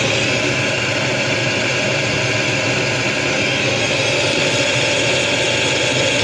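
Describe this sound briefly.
Harrison 13-inch lathe running with its chuck spinning.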